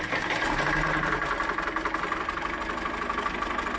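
Stationary sawmill engine running with its belt-driven pulleys turning, loudest in the first second or so before settling into a steady idle.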